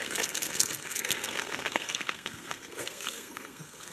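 Water splashing and dripping from a hand flicked in shallow river water, then many small crackles and rustles of clothing and gravel as the line is handled, fading off.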